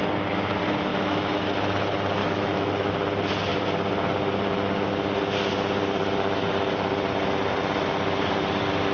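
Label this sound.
steam train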